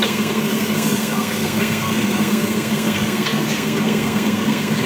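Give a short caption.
Pad Thai noodles, prawns and other ingredients sizzling as they fry in a carbon-steel wok over a gas burner. A metal spatula scrapes and clinks against the wok now and then as the food is tossed, over a steady low hum.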